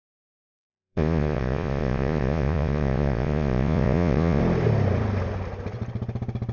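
Yamaha Grizzly ATV's single-cylinder engine revving up and down as it is run while stuck in deep mud, cutting in suddenly about half a second in. About five and a half seconds in it drops back to a steady, evenly pulsing idle.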